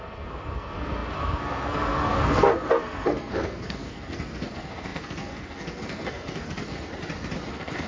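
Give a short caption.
Amtrak train of stainless-steel Amfleet coaches passing a station platform at speed.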